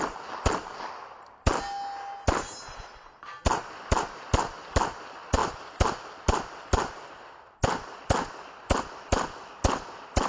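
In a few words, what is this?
pistol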